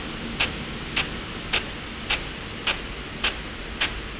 Malton, UK - potato irrigation ...
potato irrigation ... bauer rainstar e41 with irrigation sprinkler ... xlr sass on tripod to zoom h5 ... absolutely love it ...
England, United Kingdom, 16 July 2022, 06:05